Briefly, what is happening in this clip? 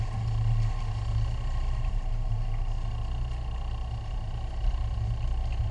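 Sportfishing boat's engines running, a steady low rumble that swells louder at times and eases off in between.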